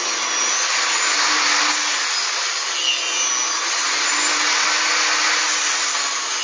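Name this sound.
table saw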